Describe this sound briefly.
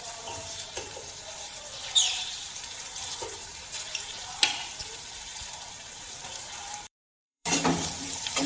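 A spiced onion-and-pea masala frying faintly in a kadhai on a gas burner.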